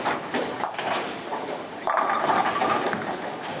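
Bowling-alley lane noise: a ten-pin ball is released and rolls down the lane with a knock early on. About two seconds in comes a loud, sudden clatter of pins being struck, a good hit, over the steady din of the other lanes.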